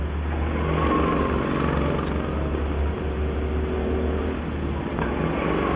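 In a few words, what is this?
go-kart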